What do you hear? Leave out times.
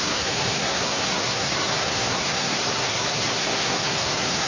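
Clear mountain stream rushing through rapids between boulders, the water just below a waterfall: a loud, steady rush of water with no change.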